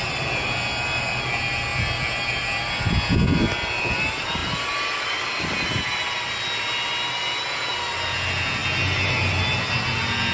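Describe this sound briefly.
Electric angle grinder fitted with a buffing pad running steadily against a freshly painted scooter body panel, its high whine wavering slightly in pitch as it is pressed on and eased off the paint.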